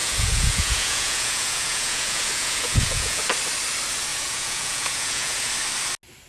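Hand-held pump mister spraying a steady hiss of fine water mist onto the plants and soil, with a couple of dull knocks. The spray stops abruptly near the end.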